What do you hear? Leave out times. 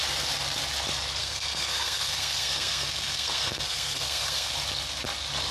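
Chicken pieces, fresh tomatoes and fried onions sizzling in hot oil in a pan, a steady frying hiss.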